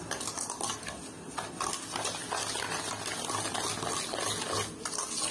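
Hand whisk beating eggs and sugar in a mixing bowl: quick, uneven clicking and scraping strokes against the bowl.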